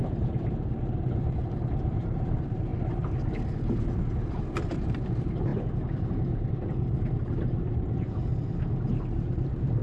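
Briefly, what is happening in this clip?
Outboard motor on a small aluminium boat idling as a steady low rumble, with a few faint clicks of tackle being handled.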